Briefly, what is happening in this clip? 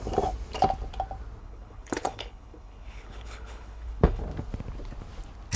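Scattered knocks, taps and light scrapes of tools being handled on a wooden workbench as a soldering iron and a reel of solder are got ready.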